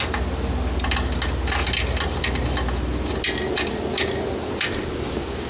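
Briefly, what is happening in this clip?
Light irregular metallic ticks from a hand tool working a fitting on the side of an all-aluminium radiator.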